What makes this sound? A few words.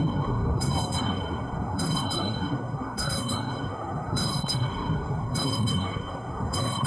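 crossing bell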